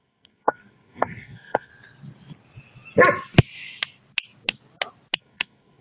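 Dog barking in play with short, sharp yaps: a few scattered early on, one longer bark a little past three seconds in, then a quick run of about five yaps, roughly three a second.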